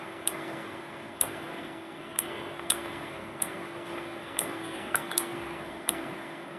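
Computer mouse button clicking: about a dozen single, sharp clicks at irregular intervals, over a faint steady hum.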